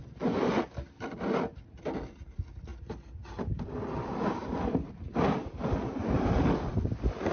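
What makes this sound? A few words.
snow shovel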